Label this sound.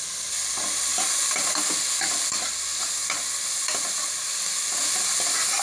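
frying onions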